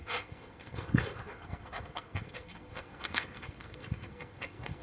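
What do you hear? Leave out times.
Jack Russell terrier sniffing hard for a lizard, with many quick short sniffs and breaths.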